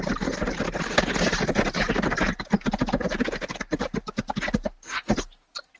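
Scratchy crackling noise full of rapid clicks, thinning to scattered clicks about five seconds in.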